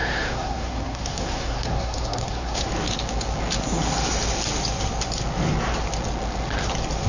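Small metal parts clinking and clicking as a tiny screw is picked out and hand-started through a metal high-voltage shield into an aluminium bracket. A few light ticks at first, then a short run of sharper clicks with brief high metallic pings about halfway through.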